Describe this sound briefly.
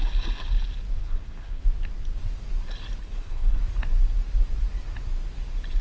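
Hooked carp splashing and swirling at the water's surface as it is played in close to a landing net, in short scattered bursts.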